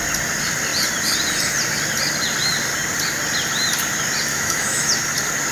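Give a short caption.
Rural tropical outdoor ambience: a steady, high-pitched insect drone, with short, falling high chirps scattered irregularly throughout.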